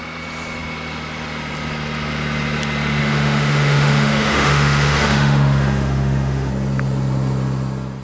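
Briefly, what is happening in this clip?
A motorcycle and a car passing close at low speed.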